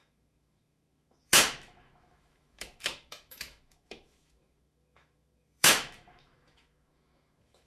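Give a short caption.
CZ 457 bolt-action .22 LR rifle firing CCI standard velocity rounds.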